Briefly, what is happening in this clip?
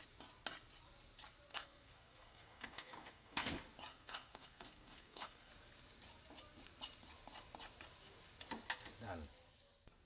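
A spoon stirring and scraping a minced garlic and pepper mixture in a metal wok, with irregular clicks and taps of the spoon against the pan over a steady faint hiss.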